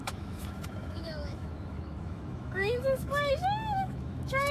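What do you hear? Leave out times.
Steady low road rumble inside a moving car's cabin, with a child's high voice making wordless sounds.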